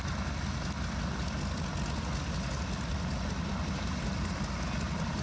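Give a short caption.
The nine-cylinder Pratt & Whitney R-1340 Wasp radial engines of two North American AT-6D Texans running steadily at low power as the aircraft taxi, a deep, even engine sound.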